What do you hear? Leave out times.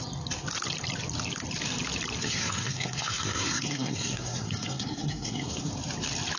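Dry sand-and-cement disc crumbled by hand into a tub of water: gritty crunching and crackling with many sharp clicks as chunks and crumbs break off, splash and trickle into the water.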